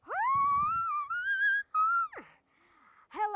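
A child's high-pitched voice: a long rising shout, then a shorter one that drops off sharply, before ordinary speech starts near the end.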